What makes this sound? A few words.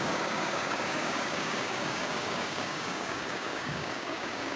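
spark fountain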